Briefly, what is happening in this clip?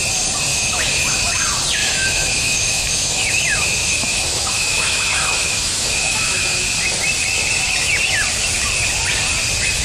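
Outdoor garden ambience: many birds chirping and calling, over a steady, pulsing insect drone.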